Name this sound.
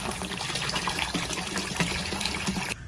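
water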